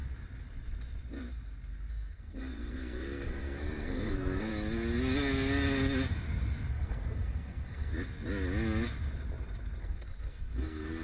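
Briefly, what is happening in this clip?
Enduro dirt bike engine revving up and falling back again and again as the rider opens and closes the throttle on a rough dirt trail, over a constant low rumble.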